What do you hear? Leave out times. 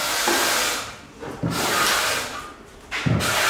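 Steel drywall trowel scraping joint compound along a drywall butt joint, in three long strokes.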